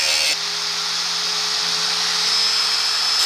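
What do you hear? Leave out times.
Electric angle grinder grinding a weld bead flush along a sheet-steel patch-panel seam.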